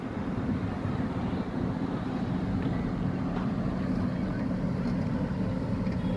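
Steady low rumbling hum with rough wind-like noise over it, unbroken throughout.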